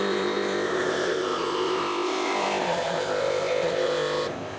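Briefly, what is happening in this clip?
Pro stock 4x4 pulling truck's engine under full throttle during a pull.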